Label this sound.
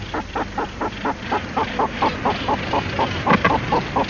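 gannet chick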